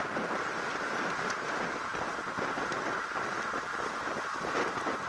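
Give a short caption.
Wind rushing and buffeting on a bike-mounted action camera's microphone while riding at race speed in a bunch of road bikes, with tyre noise from the tarmac under it.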